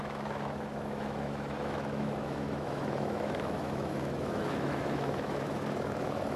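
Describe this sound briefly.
A steady engine drone with a low hum.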